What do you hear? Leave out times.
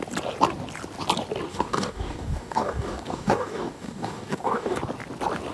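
Pony crunching carrots close to the microphone: a quick, irregular run of wet crunches and chewing.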